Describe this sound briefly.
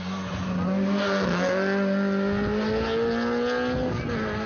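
Hill-climb race car's engine running hard.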